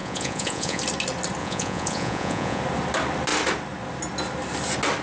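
Soy sauce trickling in a thin stream into a simmering sauce in a stainless steel pot, with the sauce bubbling and crackling. A few louder pops come in the second half.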